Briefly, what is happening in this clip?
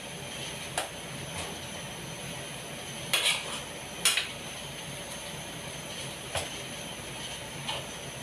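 A steady machine hum runs throughout, broken by about seven short, sharp clinks and knocks of kitchen utensils against cookware at irregular spacing.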